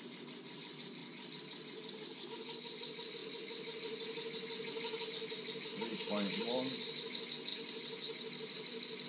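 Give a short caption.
Milling machine running with a steady high whine as its cutter machines an aluminium engine block, the whine sinking slightly in pitch over time.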